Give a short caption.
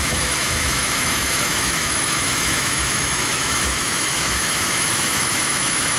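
Jet aircraft engine running steadily: a loud, even rushing noise with a thin high whine held on one pitch.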